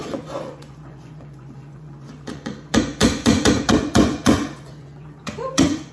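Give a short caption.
Stainless wire-mesh strainer knocked against the rim of a metal cooking pot: some lighter clatter.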